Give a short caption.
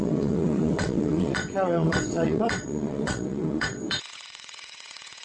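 Hammer striking a red-hot steel round bar on an anvil to draw out a taper.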